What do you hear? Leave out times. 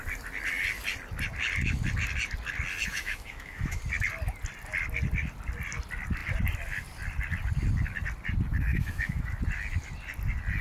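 A flock of mallard ducks quacking over and over in a busy chorus.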